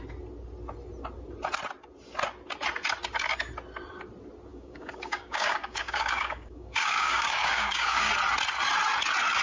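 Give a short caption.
Plastic toy police cars and ambulances clicking and clattering against each other as they are handled in a cardboard box, with a few short scrapes.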